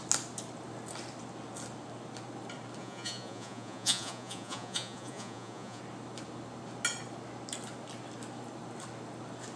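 Chewing a raw mini sweet pepper stuffed with cream cheese: scattered crisp crunches and mouth clicks, the sharpest about three and a half seconds in and again about six and a half seconds in.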